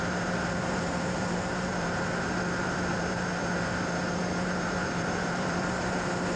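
Bixler 2 RC plane's electric motor and propeller running at a steady pitch with rushing airflow, heard from a camera mounted on the plane.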